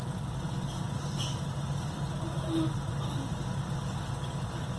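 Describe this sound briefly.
Steady low mechanical hum with a constant hiss, from running aquarium equipment.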